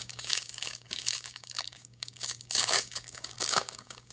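Crimped foil wrapper of a trading card pack being pulled open at the seam and crinkled in the hands, in a run of irregular crackles that are loudest around three seconds in.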